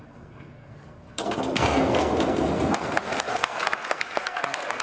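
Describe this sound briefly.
Steady low hum of an indoor pool hall.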